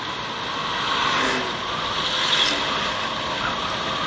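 Wind and road noise from a motorcycle riding along a paved road at moderate speed: a steady rushing hiss over the microphone that gets a little louder after about a second.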